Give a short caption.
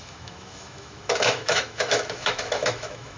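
365nm LED black-light tubes being set into a fluorescent light fixture's sockets.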